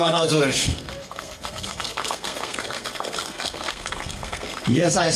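Scattered hand-clapping from a crowd for about four seconds, between a man's speech over a microphone at the start and near the end.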